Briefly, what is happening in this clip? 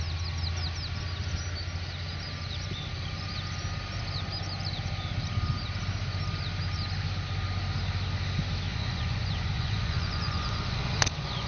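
Class 47 diesel locomotive's Sulzer twelve-cylinder engine running under load with a steady low drone as it hauls a train of coaches past.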